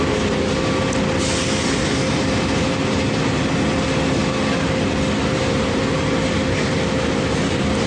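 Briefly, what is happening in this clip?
Loud, steady machinery drone with a constant hum, with runs of short, evenly spaced high beeps now and then, like a vehicle's backup alarm.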